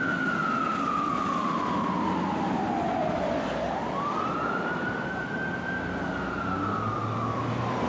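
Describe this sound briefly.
Fire engine siren (on a 2017 Pierce Arrow XT pumper) wailing as the truck responds.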